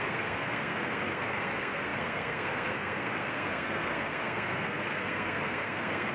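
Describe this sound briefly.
Waterfall in full flow, water pouring over a rock ledge into a pool: a steady, unbroken rush that never changes.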